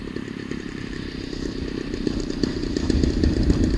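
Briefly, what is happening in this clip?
A small engine running with a fast, rattling beat, growing steadily louder from faint to loud.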